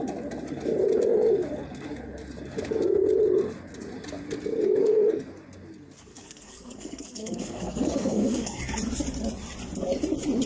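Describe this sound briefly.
Iranian domestic pigeons cooing.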